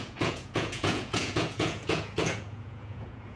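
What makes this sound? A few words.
paintball marker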